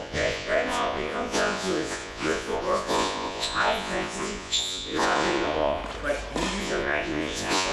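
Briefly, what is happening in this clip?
Tennis balls struck by rackets and bouncing on an indoor hard court, irregular knocks throughout, echoing in a large hall, with a few short high squeaks.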